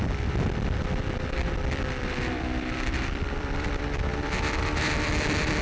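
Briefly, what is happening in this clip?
Ducati 848's 90-degree V-twin engine under racing load, its pitch climbing and falling back again and again through the gears.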